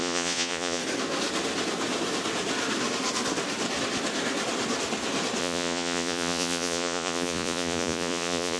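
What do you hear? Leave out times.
Several steam saddle-tank locomotives at the head of a passenger train working hard together, their exhausts merging into one steady, dense thrash. Heard from an open carriage window, with the train's running noise underneath.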